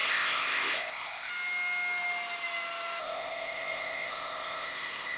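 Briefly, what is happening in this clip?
Pneumatic angle grinder with a flap disc deburring the edge of a thin steel strip.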